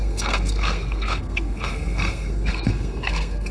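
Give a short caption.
A tortilla chip bitten off and chewed, a steady run of crisp crunches.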